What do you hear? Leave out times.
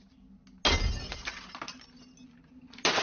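Stiff clear plastic blister packaging crackling and snapping as it is worked open by hand. There are small clicks.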